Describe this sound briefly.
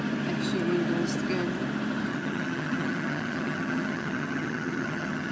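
Old Land Rover's engine running as it drives slowly along a sandy track, heard from inside the vehicle.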